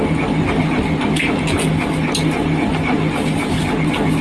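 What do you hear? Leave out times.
Close-up eating by hand: chewing and mouth sounds with scattered small clicks and smacks, over a steady low hum.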